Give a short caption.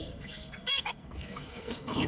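Caged zebra finches calling and chattering: many short, repeated high calls through the whole stretch, with occasional wing flutters.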